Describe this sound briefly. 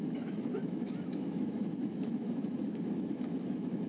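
Steady airliner cabin noise from the jet engines and rushing air, heard from a window seat over the wing. The flaps are extended, so the aircraft is descending on approach.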